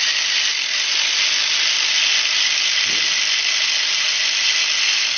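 Cordless electric ratchet running steadily, backing out the belt tensioner's bolt, then cutting off near the end.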